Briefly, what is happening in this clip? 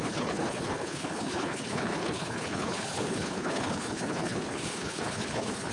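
Loud, steady rush of wind buffeting the microphone, mixed with the running noise of a passenger train's coach wheels on the track, at about 112 km/h.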